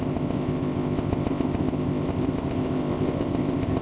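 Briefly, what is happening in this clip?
A lake cruise boat's engine running at a steady cruising speed, heard on board as an even, unchanging low drone.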